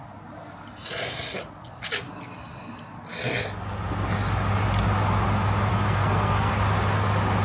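Three short hissing bursts, then from about halfway a steady low engine hum over street noise: outdoor city traffic ambience.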